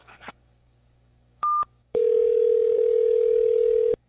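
Phone line on an outgoing call: a short high beep, then about half a second later one steady two-second ringback tone, the line ringing at the far end before it is answered.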